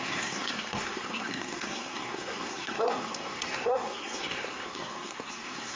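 A dog barks twice, about a second apart, a little after two and a half seconds in.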